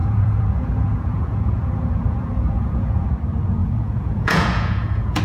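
Power liftgate of a 2016 Nissan Pathfinder closing by itself, then latching shut with a sharp thud near the end, followed by a shorter click.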